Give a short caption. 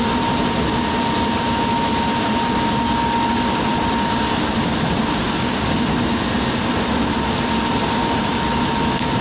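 Kobe Municipal Subway Series 1000 train running, heard from inside the car: steady rumble and rail noise under a clear motor whine.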